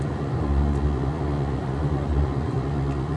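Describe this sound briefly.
Cup-turner motor running steadily as it rotates a tumbler: a constant low hum, with a few faint light ticks.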